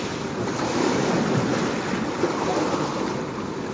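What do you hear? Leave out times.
Waves washing in.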